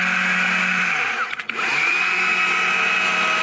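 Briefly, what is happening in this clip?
Chainsaw running at high revs while carving into a log.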